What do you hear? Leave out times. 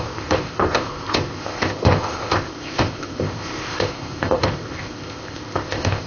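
Wooden spoon stirring a thin, stock-laden tomato stew in a large pot: liquid sloshing, with the spoon knocking and scraping against the pot at irregular intervals.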